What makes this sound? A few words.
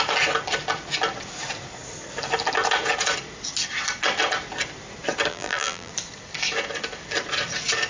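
measuring scoop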